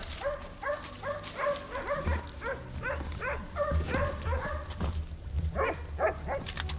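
Hunting dog giving rapid, high yelping barks, about three a second, for around five seconds, then a few more barks near the end.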